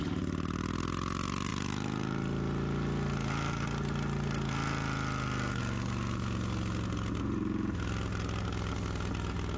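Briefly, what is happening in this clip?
Harley-Davidson touring motorcycle's V-twin engine under way, its pitch rising and falling again and again as the throttle is rolled on and off, over a steady low tone.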